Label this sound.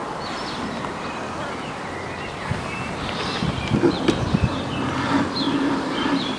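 bird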